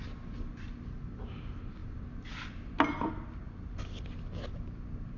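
Steady low hum of workshop room tone with scattered faint clicks, and one sharper knock about two and a half seconds in.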